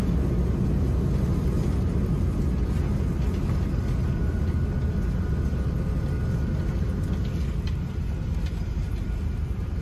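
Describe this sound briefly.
Steady low cabin rumble of an Airbus A330-300 with Rolls-Royce Trent 700 engines rolling along the ground after landing, engine and wheel noise heard from inside the cabin.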